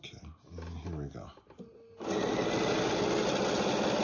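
An electric sewing machine starts stitching about two seconds in and runs steadily, sewing binding along a quilt's edge.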